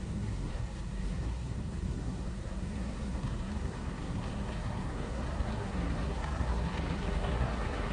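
Two NSW 48 class Alco diesel-electric locomotives with six-cylinder engines, running at low speed: a steady low engine drone that grows a little louder toward the end as they come closer.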